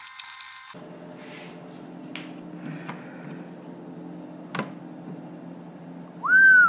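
A single loud whistle, about six and a half seconds in, that rises quickly and then slides down in pitch for about a second. Before it there is a short bright hissing burst right at the start and a few light clicks.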